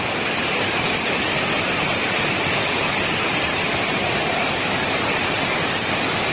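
Water pouring over a tank's concrete overflow weir and churning in the pool below, a steady rushing.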